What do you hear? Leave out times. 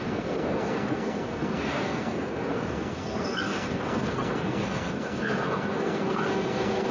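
Freight train of loaded flatcars rolling steadily past close by: continuous wheel-on-rail rumble with clicks of wheels over rail joints.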